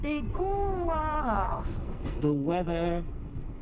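A person talking in short phrases over the steady low noise of wind and a moving motorcycle.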